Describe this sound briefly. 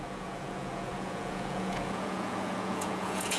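A steady machine hum with a few clinks of sheet steel being handled and clamped.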